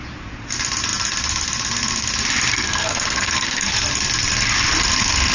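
Small DIY Stirling-engine model car running: a fast, even mechanical clatter starts abruptly about a second in and grows gradually louder.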